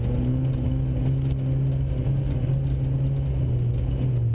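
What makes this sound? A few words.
car engine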